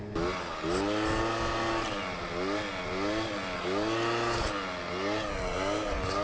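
Stock 50 cc scooter engine with its original exhaust, revved up and let off about seven times in quick succession, then held at a steady high pitch near the end, with wind rush over it.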